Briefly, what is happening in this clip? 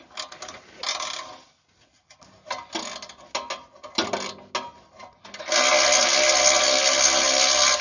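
Electric ratchet backing out the spring-loaded bolts of an exhaust manifold-to-downpipe flange. Metal clanks and short bursts from the tool come first.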